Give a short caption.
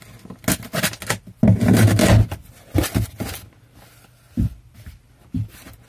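Packing tape being ripped off a cardboard box in short tearing pulls.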